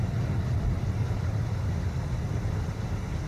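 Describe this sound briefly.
A low, steady engine rumble that slowly fades.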